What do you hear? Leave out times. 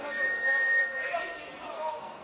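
Voices calling out in a large sports hall, typical of matside coaching during a grappling match.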